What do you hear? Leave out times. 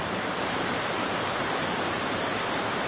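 Shallow stream rushing steadily over rock ledges and small rapids, loud and even.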